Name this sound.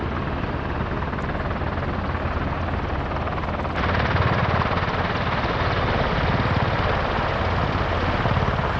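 helicopter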